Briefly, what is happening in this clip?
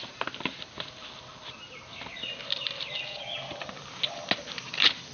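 A fresh banana leaf rustling and crackling as hands fold it around a parcel of taro leaves, with sharp crinkles now and then.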